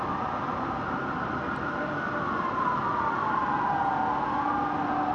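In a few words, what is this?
siren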